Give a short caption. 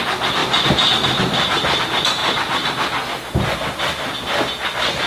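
A cloth pad rubbed briskly back and forth over cleaner-soaked leather, working the cleaner into a welding hoodie's leather panels: a rapid, steady scrubbing rasp.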